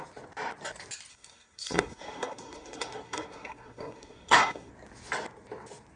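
Light metal clinks and taps as a round sheet-steel patch is handled and set into the fuel-filler hole in a 1967 Chevy C10 cab panel, test-fitting it for contour. There is a sharper knock about one and a half seconds in and another about four seconds in.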